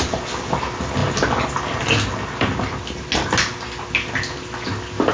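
Chopped potatoes being added to a pot of lamb stew: a string of irregular wet plops and splashes as the chunks go into the liquid.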